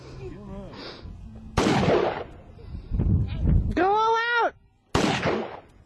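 Two shots from a Ruger SR-556 5.56 mm semi-automatic rifle, about three and a half seconds apart, each a sharp crack that dies away within about half a second.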